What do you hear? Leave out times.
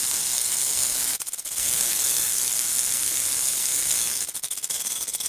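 Rattlesnake shaking its tail rattle: a continuous high buzz, the snake's warning signal.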